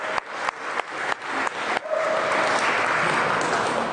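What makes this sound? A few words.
audience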